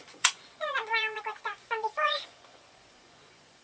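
A house cat meowing: a run of several high, drawn-out meows with bending pitch in the first two and a half seconds, just after a sharp click.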